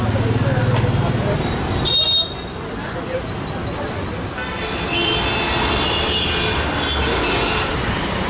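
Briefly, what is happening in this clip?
Busy city street traffic.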